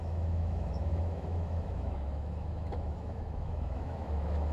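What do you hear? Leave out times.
Heavy diesel engine of earthmoving machinery running steadily: a deep, continuous drone with a rough noisy layer above it.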